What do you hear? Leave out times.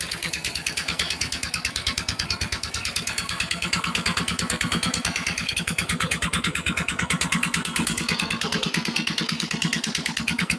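Irrigation water gushing from a pump's outlet pipe and churning into a brick tank, over a pump engine running steadily with a rapid, even beat and a low hum.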